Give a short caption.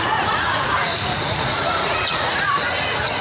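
Din of many overlapping voices in a large indoor hall, with the sharp smacks of volleyballs being hit.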